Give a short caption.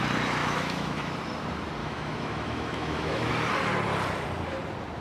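Road traffic of cars and motorcycles, engine and tyre noise swelling and fading as vehicles pass.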